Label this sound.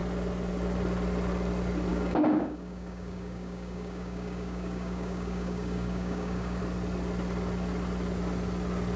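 hum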